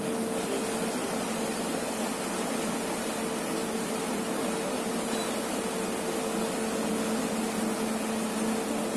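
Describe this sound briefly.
A ferry running under way: the steady rush of its churning propeller wake over a constant engine hum.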